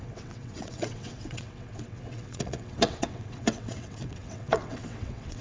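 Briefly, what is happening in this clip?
Scattered metallic clicks and taps of wrenches working a fuel-line fitting loose from the fuel filter, with a few louder knocks, over a steady low hum.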